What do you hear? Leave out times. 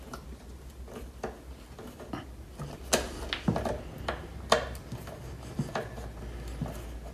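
Wooden spice rack parts being handled and fitted together by hand: scattered light clicks and taps of wood and a screw.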